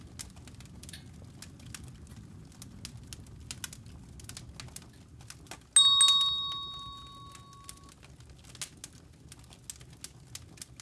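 Wood fire crackling inside a wood-burning tent stove, a steady run of sharp pops and snaps over a low rumble. About five and a half seconds in, a single bell-like ding rings out and fades over about two seconds.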